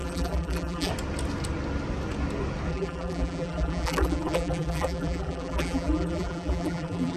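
Scattered clicks and light rattles of a plastic engine wiring harness and its clips being handled and set in place, the loudest click about three and a half seconds in, over a steady low hum.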